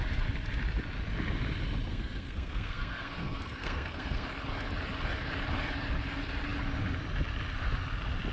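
Wind buffeting the camera microphone over the rumble of mountain bike tyres rolling down a dirt trail.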